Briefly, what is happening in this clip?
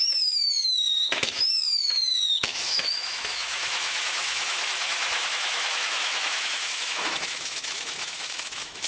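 Fireworks going off.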